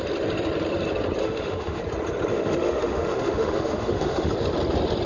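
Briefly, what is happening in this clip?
Steam road engine running along the road, a steady heavy mechanical noise from its engine and wheels.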